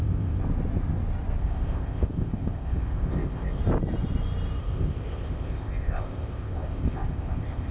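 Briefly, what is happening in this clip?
Steady low drone of a passenger ferry's engines heard from the open deck, with wind on the microphone.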